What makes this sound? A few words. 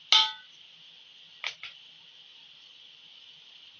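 spoon and pot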